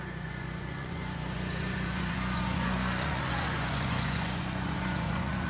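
John Deere Z930R zero-turn mower's V-twin engine running steadily, growing louder over the first few seconds as the mower comes up close.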